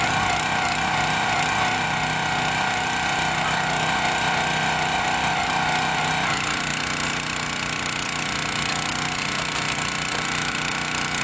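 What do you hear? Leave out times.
The 6.5 PS OHV petrol engine of a Jansen HS-22A62 hydraulic log splitter runs steadily.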